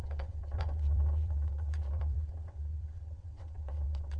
contact mic recording of an old tv antenna on top of a bunker
8 April 2011, ~16:00